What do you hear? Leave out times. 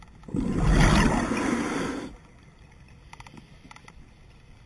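Scuba diver's exhaled breath bubbling out of the regulator.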